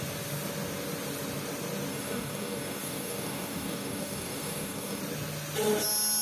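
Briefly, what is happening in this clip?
CNC router spindle running, its cutter milling a carbon-fibre forend turning on a rotary axis.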